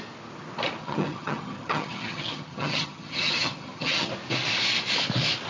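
Hands rubbing and sliding over a laminated tabletop, with a few light knocks and clicks scattered through.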